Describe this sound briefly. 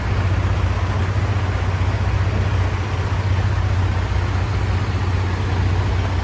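KiRo 185 diesel railcar engines idling steadily with a low hum while the train stands at the platform.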